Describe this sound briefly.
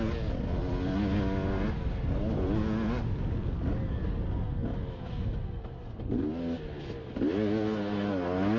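Dirt bike engine being ridden hard, its pitch climbing and falling again and again as the throttle is worked, with short drops in revs a few times when the rider backs off or shifts.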